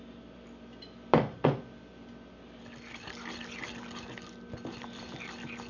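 Milk poured from a glass jar into a glass bowl of powdered sugar, then two sharp knocks about a second in. From about two and a half seconds in, a wire whisk scrapes and clinks steadily against the glass bowl as it beats the thin powdered-sugar icing.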